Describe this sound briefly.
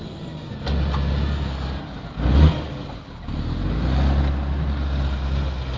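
Farm tractor's diesel engine running steadily under load while pulling a two-furrow plough through the soil.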